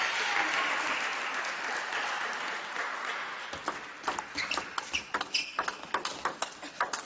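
Applause fading away, then a table tennis rally: the ball clicking off the bats and the table in quick alternation, several sharp ticks a second.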